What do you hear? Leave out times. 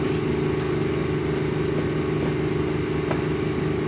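Engine running steadily at a constant speed.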